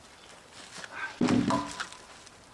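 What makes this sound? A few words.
hatchet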